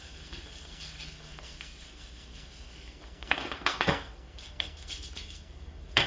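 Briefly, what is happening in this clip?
Wooden pepper mill grinding pepper over a pot.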